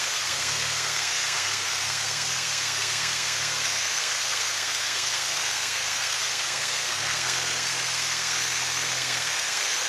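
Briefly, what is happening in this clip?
Rushing stream water close by, a steady hiss, with the engine of a lifted Toyota Hilux Surf rock crawling heard low underneath, rising in short revs several times.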